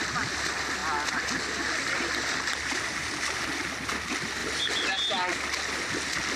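Continuous rushing and splashing water from a swimmer's front-crawl strokes and the sea along the side of a moving support boat, over a steady low hum. Brief voices call out now and then, and a short high tone sounds about five seconds in.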